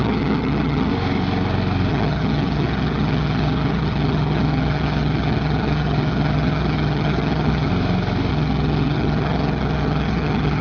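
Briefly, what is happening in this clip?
Propane-fuelled single-cylinder Briggs & Stratton engine on a Craftsman walk-behind lawn mower running under load while cutting thick grass. The engine speed holds nearly steady, dipping only slightly, which shows the propane conversion keeping its power under load.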